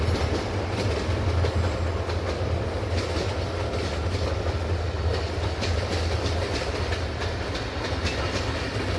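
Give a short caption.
A locomotive-hauled passenger train rolls past, its steel wheels running over the rails with a steady rumble and irregular clacks at the rail joints.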